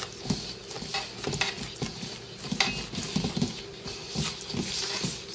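Chopsticks stirring flour and water in a stainless steel bowl, with irregular light scraping and tapping against the bowl. A thin stream of cold tap water runs in at the same time.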